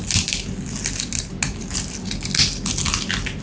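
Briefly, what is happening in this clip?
Thin pieces of bar soap snapped and crushed between the fingers.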